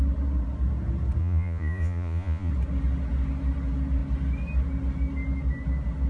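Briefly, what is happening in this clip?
Car ferry's engines running with a steady low rumble and hum, heard from inside a parked car on the vehicle deck.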